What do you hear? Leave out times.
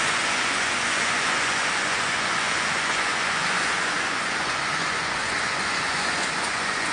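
Heavy rain pouring onto a flooded street and a patio umbrella, a steady hiss of falling and splashing water.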